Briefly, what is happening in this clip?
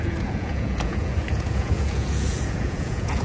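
Steady low wind rumble on the microphone outdoors.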